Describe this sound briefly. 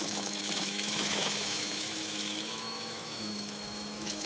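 Bissell upright vacuum running while sucking up a pile of fluffy debris full of small hard bits. Its motor tone steps up and down as the nozzle loads and clears, with scattered crunches of grit going through.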